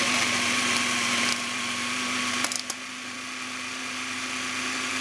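Electric mini chopper running continuously, its blade puréeing pitted olives and capers with oil into a paste. A steady motor hum under the chopping noise, starting abruptly and a little quieter from about halfway.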